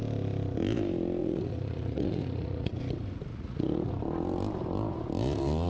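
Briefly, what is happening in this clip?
Diesel 4x4 engine revving up and down again and again as it pulls through mud on street tyres.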